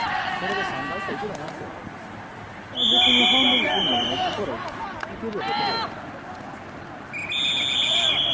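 Two long blasts of a referee's whistle, the second starting near the end, over shouting voices from players and sideline.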